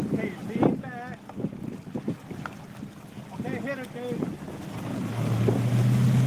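Motorboat engine running while towing a water-skier, its steady drone coming up louder about three quarters of the way in as the boat speeds up, with wind on the microphone, water rushing and people calling out.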